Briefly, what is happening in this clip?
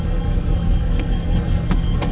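An engine running steadily, a low even hum.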